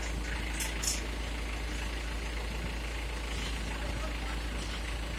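Diesel engine of an Ajax self-loading concrete mixer running steadily at a low, even hum.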